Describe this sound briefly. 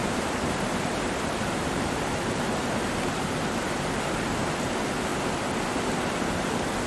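River water flowing and rushing around the elephants' legs: an even, unchanging rush with no separate splashes or calls.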